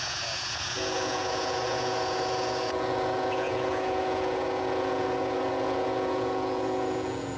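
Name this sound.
train horn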